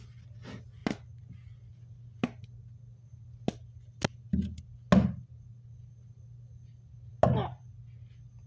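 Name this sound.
knocking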